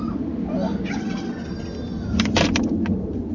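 Poultry calling, with a few sharp clicks about two seconds in.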